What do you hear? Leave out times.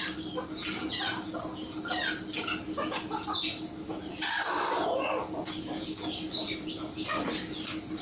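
Close-up eating sounds: wet chewing and lip-smacking as rice and curry are eaten by hand from a steel plate, many short clicks throughout over a steady low hum.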